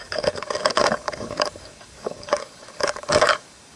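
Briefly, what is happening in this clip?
Muffled clicking and rattling picked up through an underwater camera's housing.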